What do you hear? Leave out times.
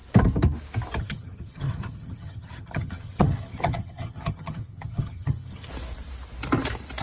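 Crinkling and rustling of plastic packaging and film being handled and opened, with scattered clicks and knocks from handling parts.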